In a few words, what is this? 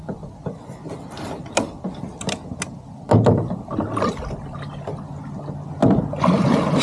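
boat hull splash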